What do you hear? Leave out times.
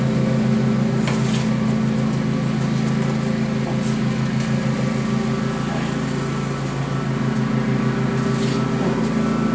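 Steady mechanical hum of a running motor, with a few brief knocks.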